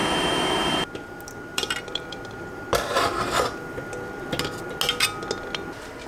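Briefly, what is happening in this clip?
Eggs boiling in a stainless pot on an induction cooktop.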